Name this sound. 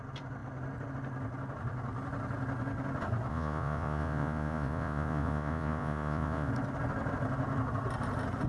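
boat engine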